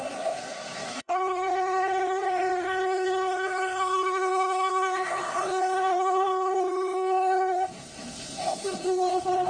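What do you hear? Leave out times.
Indian Railways locomotive horns, in three cuts.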